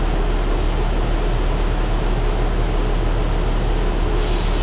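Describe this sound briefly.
Interior ride noise of a 2015 Gillig Advantage transit bus under way: steady engine and road rumble.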